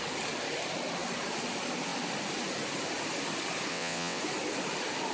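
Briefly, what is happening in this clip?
Fountain water jets spraying and splashing back into the basin: a steady rush of water.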